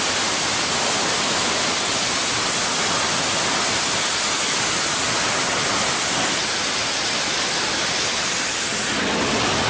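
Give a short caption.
F/A-18 jet engines running at high power on a carrier flight deck.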